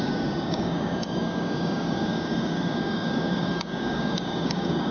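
Great Western Railway Class 387 electric multiple unit standing at the platform, its onboard equipment giving a steady hum and whir with a thin high whine. A few sharp clicks sound through it.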